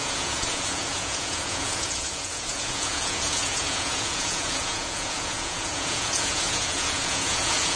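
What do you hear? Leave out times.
Heavy rain falling on a flat concrete rooftop and splashing into puddles.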